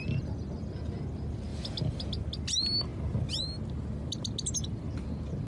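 Caged goldfinches singing in short separate phrases: quick upward-sweeping chirps, and two fast runs of short twittering notes.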